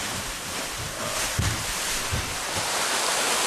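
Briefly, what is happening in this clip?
Sea rushing and breaking past a sailing catamaran under way in rough water.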